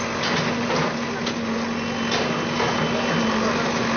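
Backhoe loader's diesel engine running with a steady hum, with scattered sharp knocks and clatters from the demolition work.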